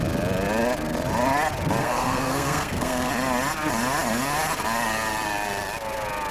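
Kawasaki KX 60 two-stroke dirt bike engine revving up and down as it is ridden, its pitch climbing and dropping several times, then holding higher toward the end.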